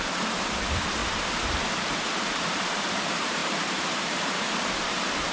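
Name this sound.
waterfall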